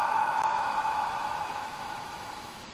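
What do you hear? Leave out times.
Ujjayi breath.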